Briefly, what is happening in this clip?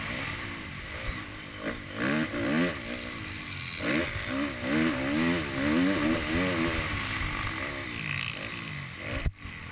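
Motocross dirt bike engine revving hard and easing off again and again as it is ridden around the track, its pitch climbing and dropping with each burst of throttle, loudest a quarter and half way through. Heard from the rider's helmet camera over a steady rush of wind and track noise.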